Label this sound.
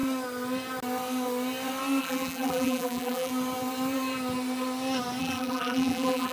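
orbital sander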